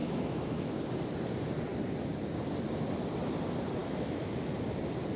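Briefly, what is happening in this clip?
Atlantic surf breaking on a sandy beach: a continuous wash of waves.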